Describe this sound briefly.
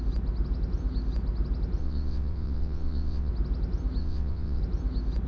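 Diesel train heard from the driver's cab.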